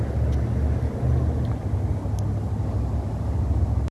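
Steady low outdoor rumble, with a few faint clicks from the phone being handled.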